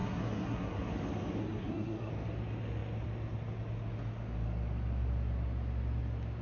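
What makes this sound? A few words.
traffic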